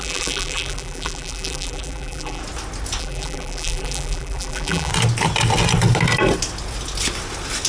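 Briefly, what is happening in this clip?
Intermittent scrapes and light taps of a steel pointing trowel working wet mortar in a hole in brickwork.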